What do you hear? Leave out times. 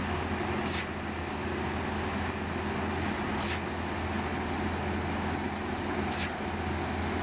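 Steady diesel engine drone of heavy concrete-paving machinery running.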